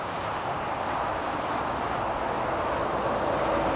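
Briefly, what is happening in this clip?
Heavy traffic passing along a motorway.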